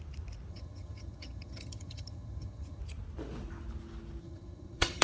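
Small stainless steel bracket parts being handled: faint light ticks, then two sharp clicks close together near the end.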